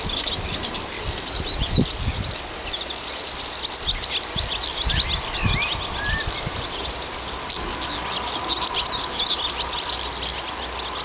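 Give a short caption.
Swallows twittering in flight.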